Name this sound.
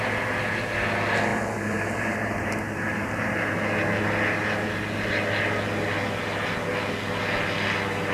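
engine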